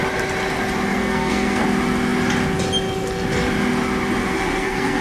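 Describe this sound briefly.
Haas SL-40 CNC lathe's turret carriage traversing along the Z axis: a steady, smooth machine hum with a few steady tones.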